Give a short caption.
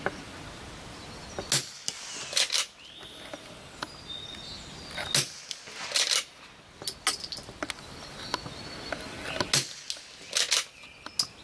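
ISSC SPA .22 LR firing single shots at irregular intervals, about twenty sharp cracks in all, sometimes two in quick succession.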